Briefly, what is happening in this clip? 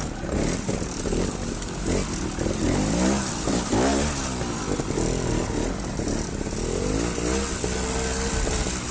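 Trials motorcycle engine revving in repeated short rises and falls as it works over rough ground.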